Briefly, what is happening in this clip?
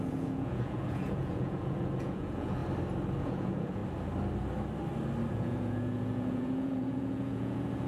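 KiHa 127 series diesel railcar heard from inside the cabin, its diesel engine running under power as the train gathers speed.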